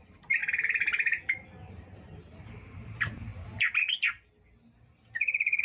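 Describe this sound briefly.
Female yellow-vented bulbul calling to draw a male: short sharp chirps, singly and in quick runs of three or four, between longer buzzy chattering calls.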